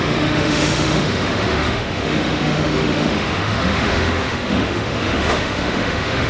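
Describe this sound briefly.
Diesel engine of a crane lorry running steadily to drive its hydraulic loader crane while blocks are being unloaded. Its low note steps up and down a little as the crane works.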